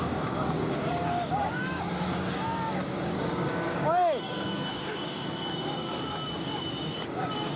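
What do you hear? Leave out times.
Many motorcycle engines running together close by, mixed with men's shouting voices.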